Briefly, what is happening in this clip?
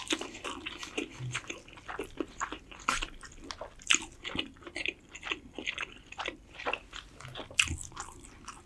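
Close-miked mouth sounds of a person eating spoonfuls of spiced yellow rice: chewing, wet smacks and clicks.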